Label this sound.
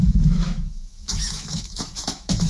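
saucepan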